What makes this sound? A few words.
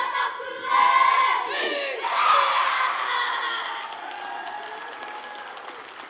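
haka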